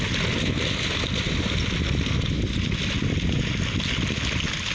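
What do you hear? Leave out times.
Dogs splashing and running through shallow lake water, over wind buffeting the microphone.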